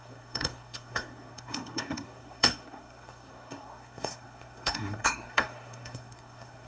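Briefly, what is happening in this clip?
Metal spoon and chopsticks clicking and scraping against ceramic bowls in scattered taps.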